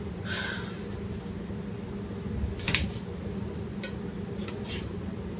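Kitchen knife cutting lion's mane mushroom on a wooden cutting board: a few short cutting and tapping sounds, the loudest about three seconds in, over a low steady hum.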